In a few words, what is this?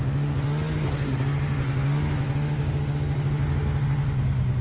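snowmobile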